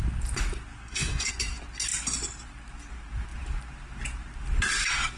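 A person eating chicken with their hands: chewing and wet mouth noises with many small clicks, and a louder clattering noise a little before the end.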